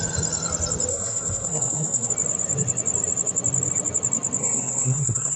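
A steady, high-pitched insect trill, evenly pulsed, over a low background rumble with faint irregular knocks.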